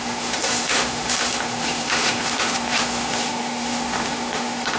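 Scattered light clicks and crinkles of plastic bait packaging being handled, over a faint steady hum.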